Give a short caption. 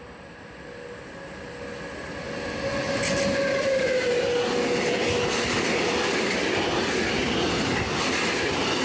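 Electric freight train passing close by.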